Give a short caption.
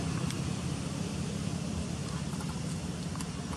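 Steady low rumble, like a distant motor.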